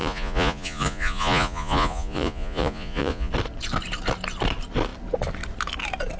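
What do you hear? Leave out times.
Clear ice cubes being bitten and chewed close to a clip-on microphone: a dense, continuous run of sharp crunches and cracks.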